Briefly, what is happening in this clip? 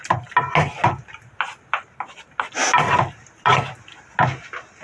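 Wooden spatula stirring and scraping stir-fried pork skin in a frying pan: irregular clacks and scrapes of wood on the pan over a faint sizzle.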